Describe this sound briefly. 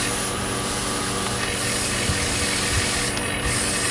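The small electric motors and gearboxes of a Huina 1580 radio-controlled excavator whirring steadily as it is worked. The high hiss in the sound cuts out briefly several times as functions stop and start.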